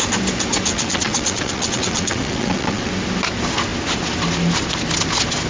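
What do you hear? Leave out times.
A socket ratchet clicking in quick runs as 10 mm bolts under a car's front bumper are loosened, with scattered single clicks between the runs.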